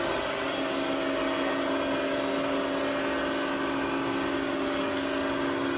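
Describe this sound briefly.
Universal cylindrical grinder running under power: a steady mechanical hum with a constant low drone and a higher tone above it, unchanging throughout.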